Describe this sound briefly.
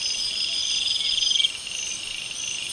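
Night-time animal calls.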